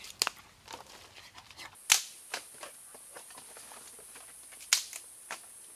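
A steady high-pitched buzz of forest insects, starting abruptly about one and a half seconds in, with a few sharp single clicks and knocks over it, the loudest about halfway through.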